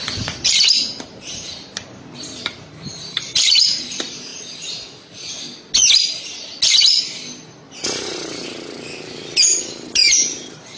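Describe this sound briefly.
Fischer's lovebird calling.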